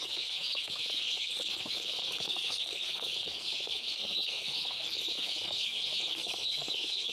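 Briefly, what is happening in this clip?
Dozens of day-old broiler chicks peeping together in their crates: a continuous, dense, high-pitched chorus of short falling cheeps.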